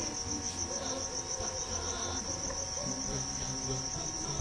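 A cricket trilling continuously at a high pitch, with faint low background murmur beneath.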